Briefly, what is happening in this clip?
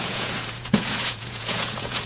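Clear plastic bag crinkling and crackling as it is pulled off a printer.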